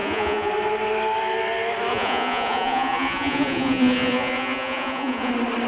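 Race car engine accelerating hard on a hillclimb course, revs climbing steadily, then dropping at a gear change about three seconds in before pulling on.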